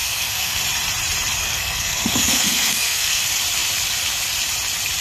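Cut potatoes sizzling in hot oil left from frying fish: a steady, even hiss. A single light click about two and a half seconds in.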